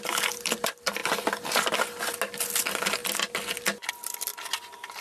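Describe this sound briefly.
Small cardboard product boxes being handled, shuffled and set down on a wooden desk: a dense run of quick taps, clacks and knocks. A faint steady hum runs underneath.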